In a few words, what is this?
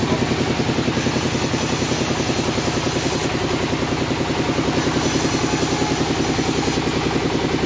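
sawmill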